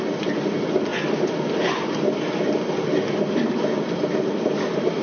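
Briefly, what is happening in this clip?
A steady, loud rumbling noise throughout, with a few faint ticks as a knife cuts meat from a mutton leg bone.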